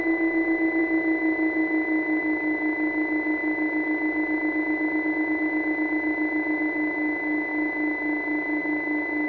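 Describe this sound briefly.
A steady mechanical hum, heard underwater.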